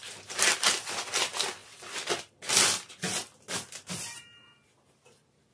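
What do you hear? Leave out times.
Thin yufka pastry sheets and baking paper rustling and crinkling as they are unrolled and spread flat by hand.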